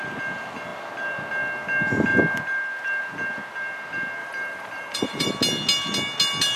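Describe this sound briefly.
Grade-crossing warning bells ringing with a steady, regular clang.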